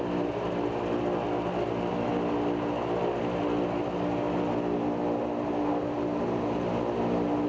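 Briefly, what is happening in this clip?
Ilyushin Il-14's left engine, a 14-cylinder ASh-82T radial, running steadily during a ground run-up, heard from inside the cockpit. It is a continuous drone whose pitch and loudness stay constant.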